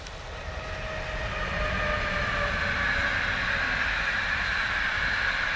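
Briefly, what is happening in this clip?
A PKP EP09 electric locomotive and its train of passenger coaches run past. A thin high hiss comes first.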